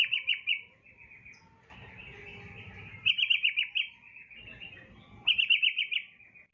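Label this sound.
bulbul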